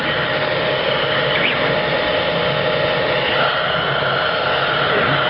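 Handheld electric hot-air blower running steadily, a constant rush of air with a steady motor whine, as it heats carbon fiber vinyl wrap film to make it pliable for squeegeeing.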